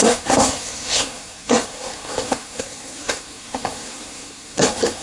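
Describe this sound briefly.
Handling noise.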